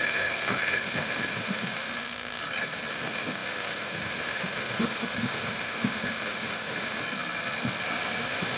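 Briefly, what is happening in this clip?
Big-game trolling reels, Shimano Tiagra 130s, with their clickers buzzing steadily as line is let out to set the trolling spread.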